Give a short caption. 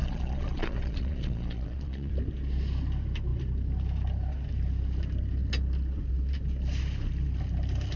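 Fishing boat's engine running with a steady low drone, with scattered sharp clicks and knocks.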